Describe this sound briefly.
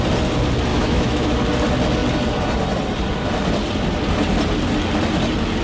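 HO scale model diesel locomotive and cars running on track close by: a steady rolling clatter of wheels on rail with a low hum under it.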